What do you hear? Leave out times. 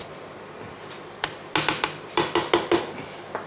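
Metal tongs clicking against a stainless steel stockpot while stirring fresh tagliolini in boiling water.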